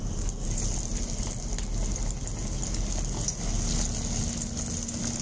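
Bhetki fish fingers going into hot oil to deep-fry: the oil sizzles and crackles with a steady hiss that starts about half a second in.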